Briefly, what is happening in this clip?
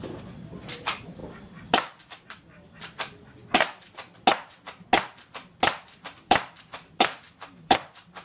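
Airsoft gun firing single shots.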